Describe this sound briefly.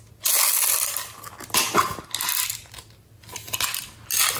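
Pineapple-shaped plastic containers being opened and glitter and small beads shaken out of them onto slime in a glass dish: scattered plastic clicks and short rattles.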